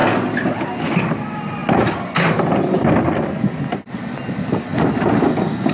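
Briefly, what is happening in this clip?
A plastic recycling cart being rolled onto and lifted by a garbage truck's hydraulic cart tipper, with the truck running: a string of clunks and knocks from the cart and metal tipper.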